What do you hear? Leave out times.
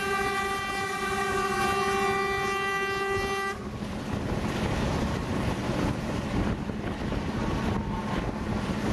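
Train horn sounding a single steady note: one long blast with a brief break early on.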